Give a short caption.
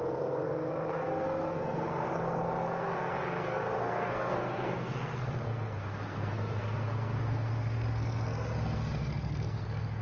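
Classic cars' engines and exhausts as they drive past on the street.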